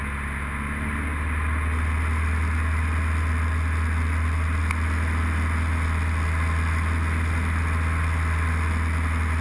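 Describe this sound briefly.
Single-engine light aircraft's piston engine and propeller droning steadily, heard inside the cockpit with steady air rush.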